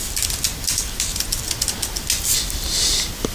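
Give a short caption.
Computer keyboard typing: a faint, quick run of keystrokes.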